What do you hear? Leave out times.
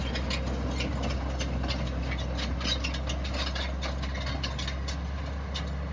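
Caterpillar 941B crawler loader's diesel engine running steadily while its steel tracks clatter and squeak as it drives.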